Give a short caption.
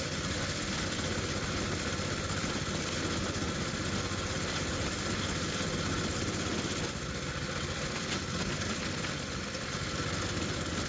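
Coleman mini bike's small single-cylinder four-stroke engine running at a steady throttle while the bike is ridden, heard from on the bike.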